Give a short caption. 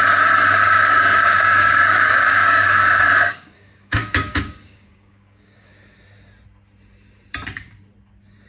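Electric espresso grinder grinding coffee beans into a portafilter.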